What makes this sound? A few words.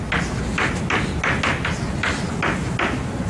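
chalk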